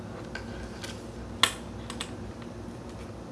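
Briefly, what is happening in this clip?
A small clip-on MP3 player and its earphone cord being handled on a desk: light plastic clicks and knocks.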